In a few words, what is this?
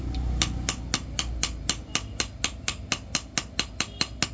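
hammer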